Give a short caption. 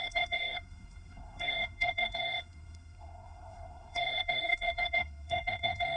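Morse code (CW) beeping from a Xiegu X-6100 transceiver's speaker: a single steady mid-pitched tone keyed in dots and dashes over a narrow band of receiver hiss.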